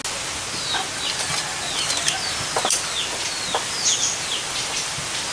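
Chickens calling in a run of short, high, falling chirps, with a few light clicks and one sharp click about three seconds in.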